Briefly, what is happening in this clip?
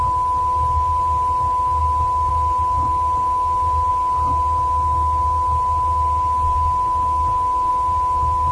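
A steady, unchanging pure tone like a test tone, with a fainter lower tone and a low hum beneath it. It stands in for the missing audio of a copyright-blocked video.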